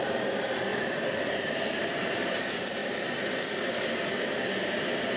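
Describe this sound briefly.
Steady roar of a commercial gas wok burner, with sizzling and bubbling as a metal ladle stirs vegetables and seafood in the wok for jjamppong.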